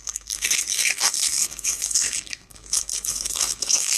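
Small clear plastic bag crinkling and crackling as it is worked open by hand, with a short break about two and a half seconds in.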